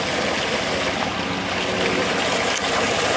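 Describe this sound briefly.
Steady rush of running water, as of water flowing in a storm drain beneath its cast-iron grate.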